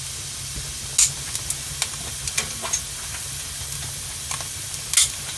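Wood fire crackling inside a wood stove: scattered small ticks and two sharp pops, about half a second in and again four seconds later, over a steady low hum.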